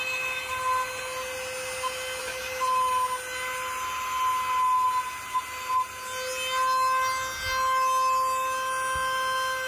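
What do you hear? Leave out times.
A small high-speed power tool running with a steady whine.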